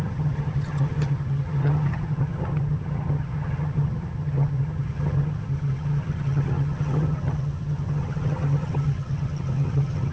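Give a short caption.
Loud, steady wind rumble on a microphone moving at racing speed, with a few faint clicks scattered through it.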